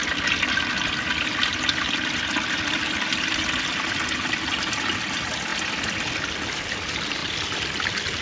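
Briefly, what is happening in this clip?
Water pouring and trickling steadily down a gold cube's stacked sluice trays and out through a sluice as it washes scooped beach black sand, with a faint steady hum underneath.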